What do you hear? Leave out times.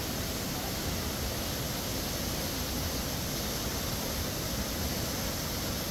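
Steady rushing roar of a tall waterfall pouring into its plunge pool.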